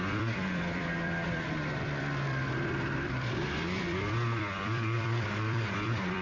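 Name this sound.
quad engine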